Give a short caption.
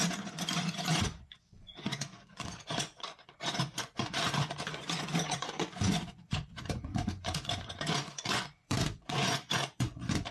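Steel auger bits clinking and scraping against a plastic bottle and a stainless-steel sink as they are tipped out of their vinegar soak, with liquid splashing.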